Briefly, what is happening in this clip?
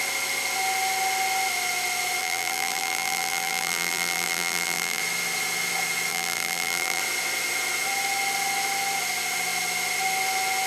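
Sherline CNC milling machine cutting a Delrin rod on its rotary fourth axis.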